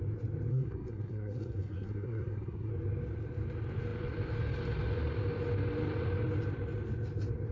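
Steady low rumble of background noise, with a few small clicks. Through the middle comes a faint soft rustle as a soft bread roll is pulled apart by hand.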